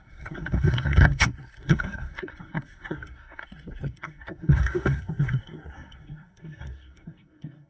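Handling noise from a camera carried on the move: rustling, many small clicks and knocks, and heavy low thumps about half a second in and again about four and a half seconds in, as the player pushes through brush and branches.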